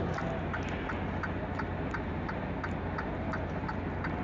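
Truck cab's indicator flasher ticking steadily, about three clicks a second, over the low steady hum of the idling truck engine.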